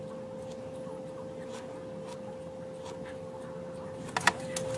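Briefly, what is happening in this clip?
Pen-style micro motor grinder running with a faint, steady high whine, its pink abrasive stone point held against the silver fitting on a wooden knife handle, with light ticking from the contact.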